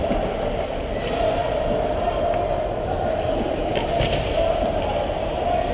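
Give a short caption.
Ice hockey play on the rink: skates on ice and sticks and puck clacking, with a few sharp knocks spread through, over steady background noise and distant voices.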